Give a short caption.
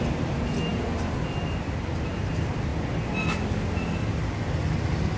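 Steady low hum and rumble of a food stall's fans and cooking equipment, with a few light metal clicks as the egg-cake mold grill is handled.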